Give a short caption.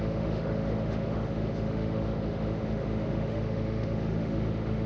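Beechcraft S35 Bonanza's six-cylinder piston engine running steadily at low power, heard from inside the cockpit, with the propeller turning slowly while the plane waits on the runway before the takeoff roll.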